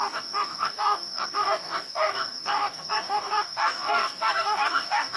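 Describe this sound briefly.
A flock of flamingos calling.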